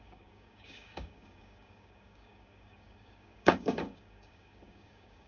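A short clatter of sharp knocks from hard objects being handled on a wooden workbench about three and a half seconds in, after a single faint knock about half a second in.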